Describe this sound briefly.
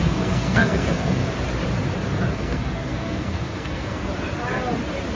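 Steady rushing noise of a water wheel driving a workshop's belt machinery.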